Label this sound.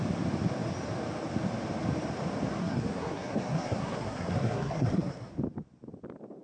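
wind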